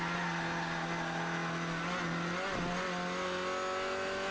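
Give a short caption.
Classic Mini race car's A-series four-cylinder engine running hard at racing speed, heard from inside the cabin.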